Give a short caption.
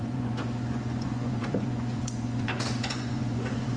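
Scattered sharp plastic clicks and knocks, about eight of them, as a headlight assembly is worked back into its mounting in the front of the truck, over a steady low hum.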